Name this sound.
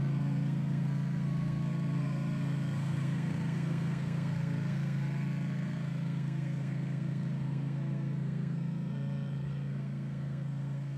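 mower engine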